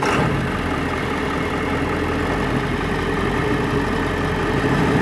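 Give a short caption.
1999 Ford F-350's 7.3-litre Power Stroke turbo-diesel V8 running as the dump truck is driven across a field and back.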